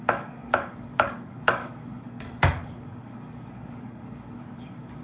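Kitchen knife chopping on a cutting board: five sharp strokes, about two a second, stopping a little under three seconds in.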